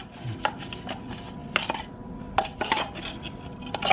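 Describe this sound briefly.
Stiff-bristled brush scrubbing ice out of a black plastic water heater exhaust elbow: irregular scraping strokes mixed with many sharp plastic clacks and knocks. It is a frozen, ice-clogged exhaust vent being cleared.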